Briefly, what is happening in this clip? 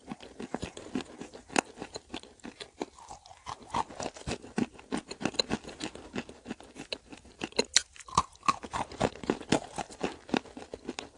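Close-miked crunching and chewing of dry Turkestan clay dipped in clay paste: a dense run of sharp crunches, broken by a few short pauses between bites.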